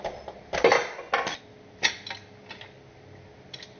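Metal car parts and tools clanking and clinking as they are handled, with a burst of loud clanks about a second in and lighter clinks after.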